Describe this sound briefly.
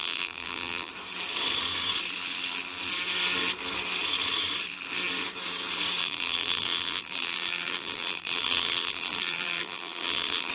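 Handheld rotary tool with a burr grinding down the mushroomed head of a diecast metal rivet to release the baseplate, a high-pitched grinding that comes and goes as the burr is worked round the rivet.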